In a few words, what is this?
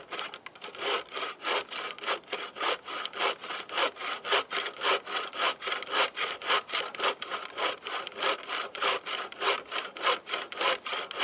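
bucksaw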